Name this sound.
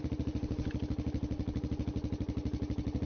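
motorcycle engine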